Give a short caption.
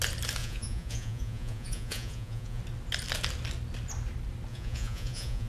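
Scattered faint clicks and light rattles of a nunchaku's sticks and chain being handled, over a steady low hum.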